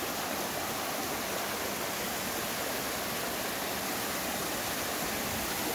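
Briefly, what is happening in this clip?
Mountain stream rushing and splashing over boulders in small cascades, a steady, even rush of water.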